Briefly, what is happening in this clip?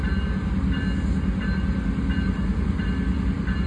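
Amtrak GE Genesis P42DC diesel locomotives running at a standstill with a steady low rumble.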